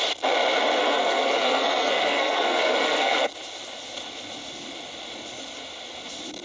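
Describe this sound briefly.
Shortwave static and hiss from a small portable radio's speaker as its tuning knob is turned across the band.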